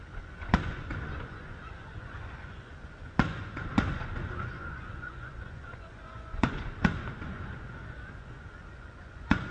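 Aerial firework shells bursting: seven sharp bangs, mostly in pairs a few tenths of a second apart, about every three seconds. Under them run a low rumble and a steady high tone.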